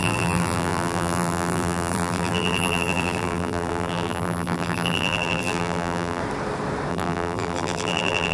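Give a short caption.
White-throated kingfisher calling from a perch.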